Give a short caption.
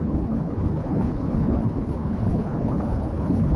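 Heavy tropical rain downpour with gusting wind, a dense, low rumbling noise that surges and eases throughout.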